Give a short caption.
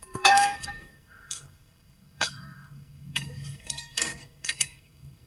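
Metal parts of a nested camping wood stove clinking against each other as they are lifted out with tongs and stacked. About fifteen light clinks, each with a brief ring.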